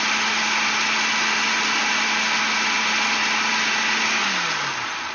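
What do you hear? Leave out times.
Food processor motor running steadily at full speed, grinding biscuits into crumbs.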